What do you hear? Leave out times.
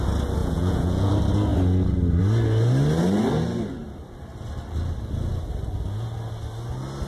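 Ski-Doo Tundra snowmobile engine revving as the sled drives around, passing close to the microphone.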